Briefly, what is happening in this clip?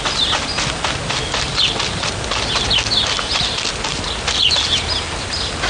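Short chirping bird calls throughout.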